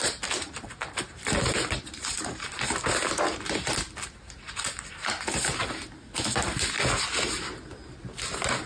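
Cash envelopes in a budgeting binder being flipped through and handled: soft, intermittent paper rustling and crinkling with a few light clicks.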